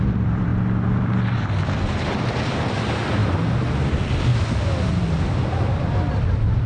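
Car engine revving hard, its pitch rising and falling, as the car drives through a flooded mud pit, with a rush of water spray that is strongest from about one and a half to three and a half seconds in.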